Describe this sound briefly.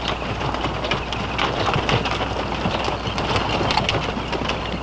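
Hooves of several cavalry horses walking on a dirt trail, an irregular clopping of many overlapping steps, over a steady low hum.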